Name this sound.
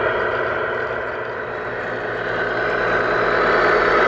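RC truck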